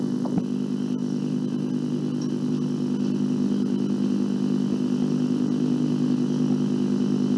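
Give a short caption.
Dramatic background score: a sustained, steady low droning chord.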